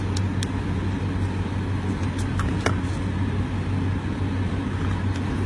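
Steady low background hum with a few light clicks and taps as plastic phone cases are picked up and handled.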